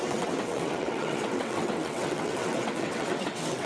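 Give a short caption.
Tobu 9000 series electric commuter train passing close by.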